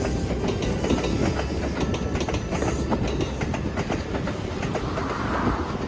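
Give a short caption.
Train running on the line, its wheels clicking rhythmically over rail joints over a steady rumble.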